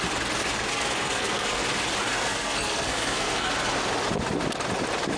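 Motor vehicle engine and road noise heard from aboard the vehicle while it drives. There are uneven low thumps in the last second and a half.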